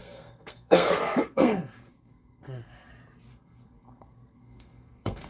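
A man clears his throat: two loud, short rasping throat-clears about a second in, each falling in pitch, then a smaller one a second later. A short sharp click comes near the end.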